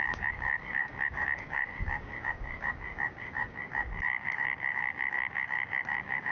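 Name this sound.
frog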